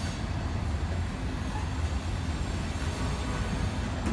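Freight cars of a passing mixed manifest train rolling by: a steady rumble of steel wheels on rail.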